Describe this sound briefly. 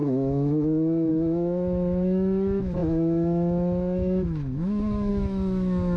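A Legends car's motorcycle engine, heard from inside the cockpit under hard driving.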